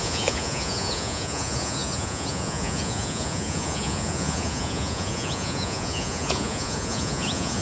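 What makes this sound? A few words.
insects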